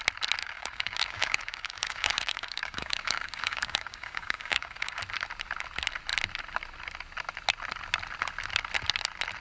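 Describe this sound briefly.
Heavy rain striking close to the microphone as a dense, steady rush of rapid raindrop hits.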